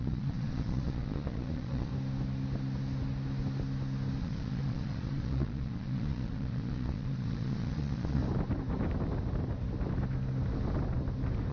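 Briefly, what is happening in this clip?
Steady drone of the engine of a watercraft towing a water-skier at speed, with wind buffeting the microphone and the rush of churning wake water.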